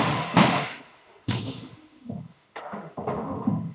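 Sharp knocks of broomball play: brooms striking the hard ball and the ball hitting the rink boards. Two loud cracks come right at the start, about half a second apart, then several softer knocks, each ringing on briefly in the hall.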